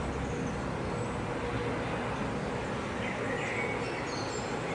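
Rumble of a freight train hauled by a pair of electric locomotives, heard from a distance and drawing nearer, with a faint steady hum. Birds chirp a few times in the second half.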